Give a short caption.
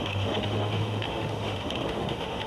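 Bicycle being ridden along city pavement, heard from a camera on the bike: steady rolling noise with frequent small rattles and clicks.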